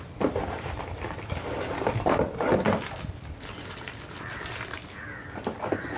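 Hands unpacking camera accessories and cables: rustling packaging with a series of sharp clicks and knocks as items are handled and set down, the loudest about two to two and a half seconds in. Birds chirp faintly in the background.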